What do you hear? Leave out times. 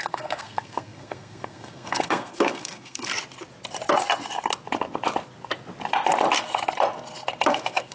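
Repeated metal clicks, knocks and scrapes come in several short spells as a GM HEI distributor is wiggled and pushed down into a small-block Chevy's intake manifold. Its shaft is not yet meeting the oil pump drive, so the distributor won't drop all the way down.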